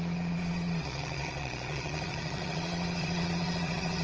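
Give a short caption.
Cummins 5.9-litre 12-valve straight-six turbodiesel in a 1994 Dodge 3500 pickup, heard through its exhaust pulling away and accelerating.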